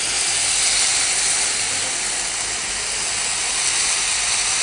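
Water poured from a jug into a hot iron kadhai of fried masala and oil, hissing steadily as it hits the hot pan. It cuts off abruptly near the end.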